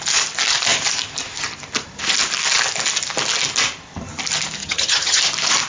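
Crinkling and crushing of a snack cake's plastic wrapper as it is handled, squeezed and worked at to tear it open, in irregular crackly bursts with a brief pause a little after three and a half seconds in.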